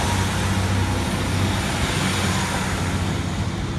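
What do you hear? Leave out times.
GWR Class 150 Sprinter diesel multiple units (150248 leading, coupled to 150127) passing: underfloor diesel engines droning under the rumble of wheels on the rails.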